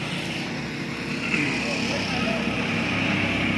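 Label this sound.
engine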